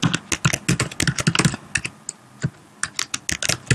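Typing on a computer keyboard: a quick run of keystrokes, a short pause about halfway with only a few stray keys, then another quick run near the end.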